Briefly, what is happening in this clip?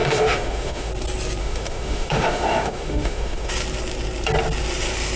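Metal spatula scraping under and folding a sprouts dosa on a hot nonstick tawa: several separate scrapes over a light sizzle from the pan.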